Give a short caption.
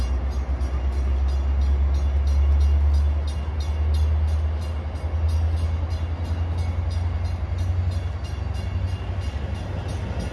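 Metra diesel commuter train pulling out.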